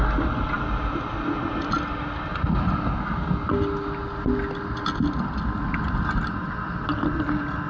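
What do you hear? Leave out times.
Underwater sound picked up inside a camera housing on a wreck dive.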